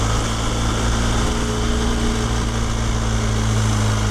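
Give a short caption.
BMW R 1250 GS HP boxer-twin motorcycle engine running at a steady cruise under wind and road noise, heard from the riding bike. Late on, the engine pitch swings up and down several times as the bike works through a bend.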